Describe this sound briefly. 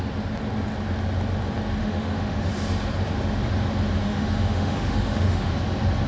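BNSF diesel freight locomotives approaching, their engine drone growing steadily louder.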